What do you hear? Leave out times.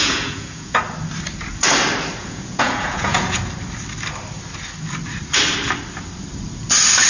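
Paper hamburger box forming press cycling.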